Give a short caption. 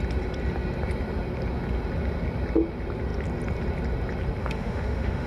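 Cat eating wet food from a metal dish: small wet clicks of chewing and licking over a steady low rumble.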